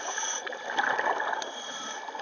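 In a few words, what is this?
water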